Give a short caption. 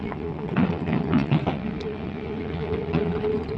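SANY SY210C-9 crawler excavator working in gravel: its diesel engine runs under load with a steady whine, while the bucket and tracks clank and scrape on stones.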